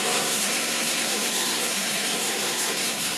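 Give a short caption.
The Great Clock of Westminster's striking mechanism running: a rapid mechanical clatter of gearing and ratchet over a steady low hum.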